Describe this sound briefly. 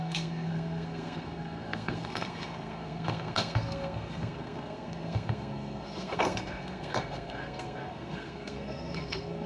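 Scattered sharp clicks and knocks of an armature and locking pliers being handled and set down on a hard workbench.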